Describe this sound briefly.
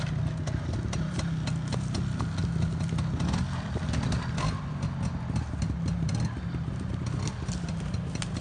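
Trials motorcycle engine.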